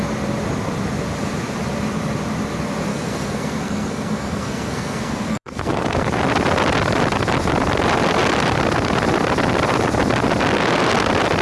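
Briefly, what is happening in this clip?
A motorboat under way, its engine running beneath heavy wind noise on the microphone and rushing water.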